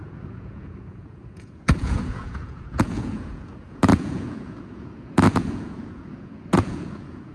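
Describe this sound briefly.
Fireworks display going off.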